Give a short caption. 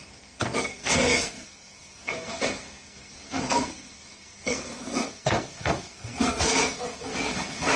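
Irregular wooden knocks and taps, some with a short scrape, from a rolling pin and utensils on a wooden pastry board and bowl while dough is rolled and filled for oshak dumplings. About a dozen in all.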